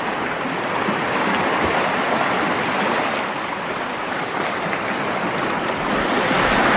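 Small sea waves washing in shallow water: a steady wash of water noise that swells slightly near the end.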